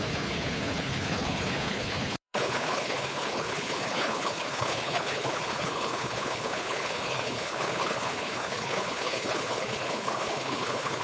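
A large waterfall pouring, a deep, full rush of water, for about three seconds. After a brief cut it gives way to a small rocky stream splashing over stones, a lighter, hissier rush, which stops suddenly shortly before the end.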